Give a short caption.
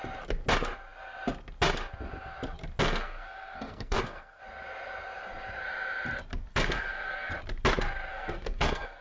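Cordless framing nailer firing nails through plywood sheathing into the wall studs.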